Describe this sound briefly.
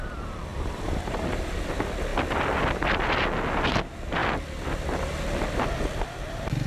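Motorcycle engine running steadily while riding, with scattered knocks from the road.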